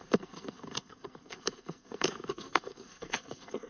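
Fingers picking and tapping at a cardboard box, trying to open it one-handed: irregular light clicks and taps with some rustling of the card, a few sharper clicks among them.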